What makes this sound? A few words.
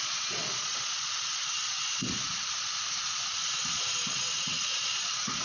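hiss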